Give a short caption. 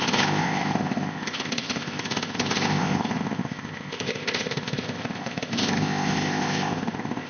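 Small engine of a home-built go-kart running with a fast, even firing beat, revving up and dropping back several times as the kart pulls away and moves off.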